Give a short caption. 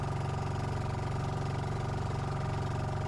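Fishing boat engine idling steadily with an even, rapid firing beat.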